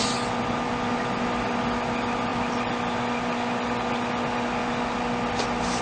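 Steady room tone: a low electrical hum with a hiss, and a couple of faint clicks near the end.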